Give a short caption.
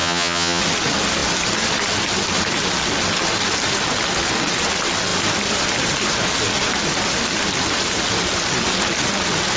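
Steady gentle rain, an even hiss of falling drops with scattered faint drop ticks.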